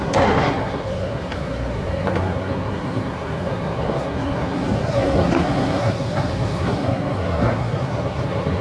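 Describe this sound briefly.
Komatsu PC240LC-10 hydraulic excavator running as it digs soil: a steady engine hum with a constant high whine from the machine, and now and then a sharp clank or scrape as the bucket works the dirt and stones.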